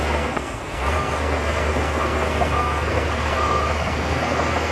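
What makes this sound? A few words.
diesel engine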